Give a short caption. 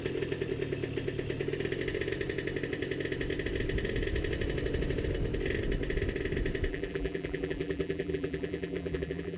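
A 2010 Yamaha TZR50's 50cc two-stroke single idling on a cold start, after the bike has stood unused for a couple of months.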